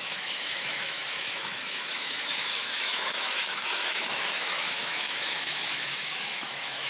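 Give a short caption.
Toy CSX 8960 model train locomotive running on its track loop: a steady rumble of motor and wheels with faint clicks.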